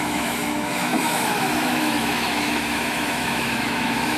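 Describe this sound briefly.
Volvo EC210D crawler excavator's diesel engine running steadily under working load as the machine digs, swings and dumps soil. Its note carries tones that come and go with the movements of the arm.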